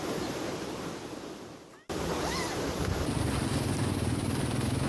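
Wind noise on the microphone. It fades out about two seconds in, then comes back louder and rougher after a cut, and a thin steady high tone joins about a second later.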